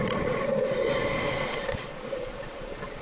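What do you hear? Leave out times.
Underwater sound picked up through a dive camera's housing: a steady hum.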